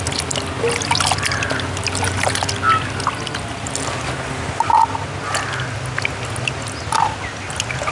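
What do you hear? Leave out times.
Water splashing, trickling and dripping as leaves are washed by hand in a basin.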